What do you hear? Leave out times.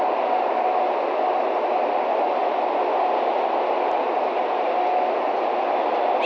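Osprey calling in four bursts of quick, repeated whistled chirps.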